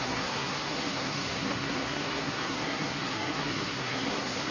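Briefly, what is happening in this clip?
Jet aircraft engines running: a steady, even rushing noise with no breaks.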